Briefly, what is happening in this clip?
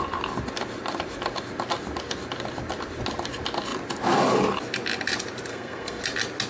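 Scattered small clicks and taps of plastic and metal as a small hand screwdriver drives screws into a 3D-printed plastic speaker case and the parts are handled.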